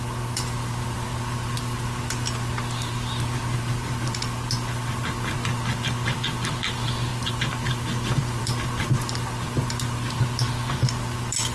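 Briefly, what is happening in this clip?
Small wooden-handled hand roller worked over a new decal on a gauge dial, giving scattered faint clicks and ticks.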